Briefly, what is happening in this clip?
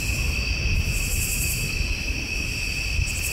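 Nighttime insect chorus of crickets.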